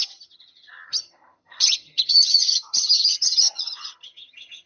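Sunbird (sogon) chirping and twittering: a few sharp, high chirps, then a fast busy run of twitters about two seconds in, then short repeated notes near the end.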